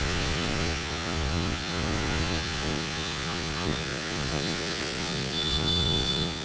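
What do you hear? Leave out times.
Dense motor-scooter traffic heard from a motorbike riding along in it: many small engines running together with steady road rumble.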